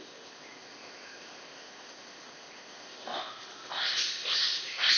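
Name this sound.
plastic bag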